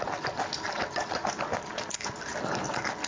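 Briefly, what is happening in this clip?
Close-up crunching and chewing of crispy pan-fried beef bone marrow: a rapid, irregular stream of crisp crackles and clicks.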